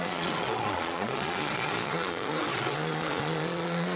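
Lada VFTS rally car's four-cylinder engine heard from inside the cabin under hard driving. The revs dip sharply about a second in, then climb again and hold high.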